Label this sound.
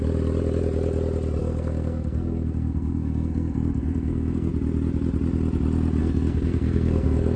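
motorcycle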